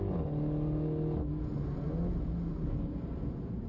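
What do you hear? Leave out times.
Interior sound of a MINI F56 John Cooper Works' stock 2.0-litre turbocharged four-cylinder engine driven hard at full throttle. The engine note climbs steadily in pitch and drops back at each gear change.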